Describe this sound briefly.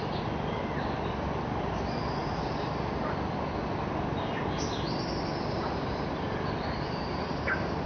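Steady high insect drone over a constant hiss.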